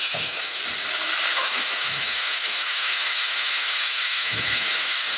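Diced potatoes, onion and whole spices sizzling in hot oil in a metal kadai, a loud steady hiss, while a ladle stirs them, with a few low bumps.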